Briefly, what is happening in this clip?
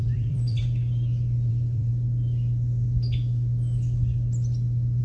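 Small birds chirping, with short calls that fall in pitch, heard several times, over a loud, steady low hum.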